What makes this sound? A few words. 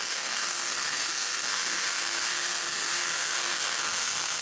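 welder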